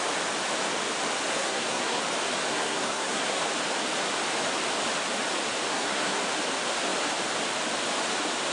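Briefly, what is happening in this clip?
Tall tiered waterfall and the rocky stream below it, a steady rush of falling and cascading water.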